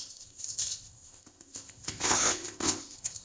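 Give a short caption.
A taped cardboard parcel being torn open by hand: packing tape and cardboard ripping and crinkling in irregular bursts, with plastic foam wrap rustling.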